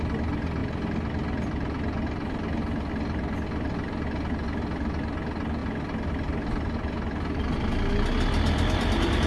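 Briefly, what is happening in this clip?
Scania K270UB city bus's five-cylinder diesel engine heard from inside the bus, running steadily with a heavy beat that sounds like a Lanz Bulldog.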